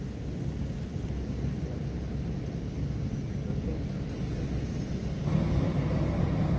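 Jet airliners taxiing on an airport apron: a steady low engine rumble. About five and a half seconds in it grows louder and deeper as a second airliner taxis close by.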